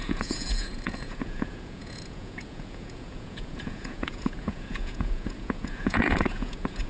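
Small knocks and clicks on a fishing boat's deck and hull, with one loud brief splash about six seconds in as a hooked permit is brought to the boat's side.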